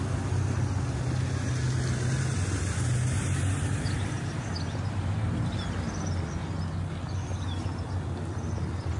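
A motor vehicle's engine running with a steady low hum. A high hiss swells and fades about two to four seconds in.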